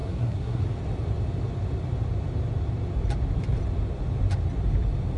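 Steady low rumble heard inside the cockpit of a Dassault Falcon 7X business jet rolling out on the runway just after touchdown. Three faint short clicks come a little past the middle.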